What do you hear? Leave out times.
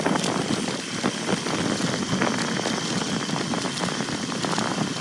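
Crackling, rustling noise from a camera carried along a road on the move, with a few sharp clicks.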